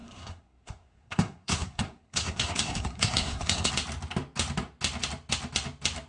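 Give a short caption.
Triumph Tippa manual portable typewriter being typed on.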